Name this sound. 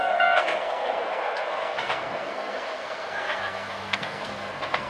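passing train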